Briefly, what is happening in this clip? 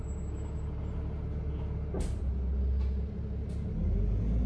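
NefAZ 5299 city bus driving, heard from inside the passenger cabin: a steady low engine and road rumble.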